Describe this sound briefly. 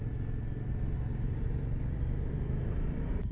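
Yamaha MT-07's parallel-twin engine with an Akrapovič exhaust, running steadily at low revs.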